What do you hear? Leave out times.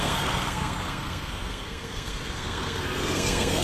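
Outdoor background sound: short bird chirps over a steady high-pitched whine.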